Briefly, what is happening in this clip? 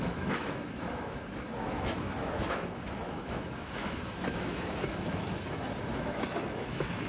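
Container train of loaded flatcars rolling past close by, a steady rumble with frequent irregular clatter of wheels over the rail joints.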